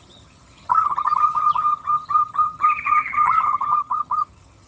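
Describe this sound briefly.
Zebra doves (perkutut) calling back and forth.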